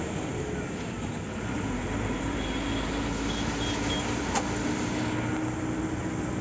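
Bus engine running with road noise while the bus is moving, heard from inside the cabin, with a steady engine hum. The sound cuts out for a split second near the end.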